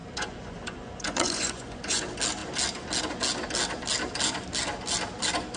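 Hand ratchet clicking as a fitting on the turbocharger's pipework is turned, a steady run of about four clicks a second starting about a second in.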